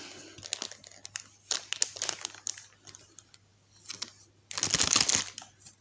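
Crinkling and rustling of plastic wrapping being handled, in four short bursts with a few light clicks; the loudest burst comes about four and a half seconds in.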